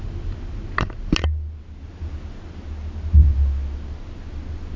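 Low, steady rumble of a car driving slowly, heard from inside the cabin, with two sharp clicks about a second in and a single low thump a little past the middle.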